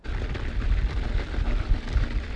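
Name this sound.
bicycle riding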